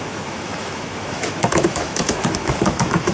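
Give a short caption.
Typing on an Acer laptop keyboard: irregular key clicks, some in quick runs and some single, with pauses between.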